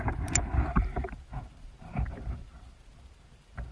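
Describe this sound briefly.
Muffled water sloshing and knocks picked up by a submerged camera.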